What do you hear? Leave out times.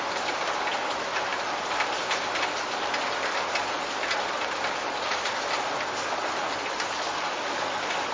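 Steady rain with a dense patter of drops striking a surface.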